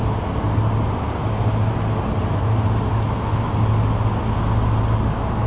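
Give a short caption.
Steady urban road-traffic rumble.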